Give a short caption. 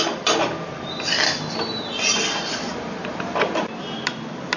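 Metal spatula knocking and scraping against a metal kadhai while stirring a dry, crumbly flour filling.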